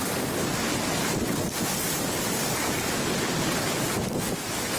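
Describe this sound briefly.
Wind rushing over the microphone of a camera moving at skiing speed, mixed with the hiss and scrape of skis on packed snow. It is a continuous loud noise that briefly eases and surges a few times.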